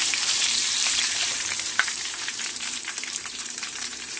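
Hot oil sizzling and crackling around a fish fillet in a frying pan as a spatula lifts the fillet out, with one sharp click about two seconds in.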